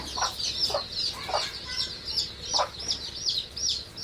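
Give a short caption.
Chickens clucking with a dense, continuous run of rapid high chirps, over short sharp clicks and cuts as vegetables are sliced and peeled on a boti's curved iron blade.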